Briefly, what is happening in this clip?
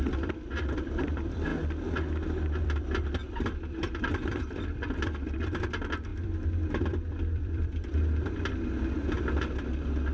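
Arctic Cat side-by-side UTV engine running while the vehicle drives a bumpy sandy trail, its pitch rising and falling with the throttle. A heavy low rumble and frequent rattles and knocks from the cab come with it.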